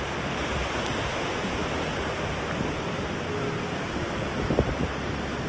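Ocean surf washing steadily onto the beach, with wind blowing across the microphone and a brief thump about four and a half seconds in.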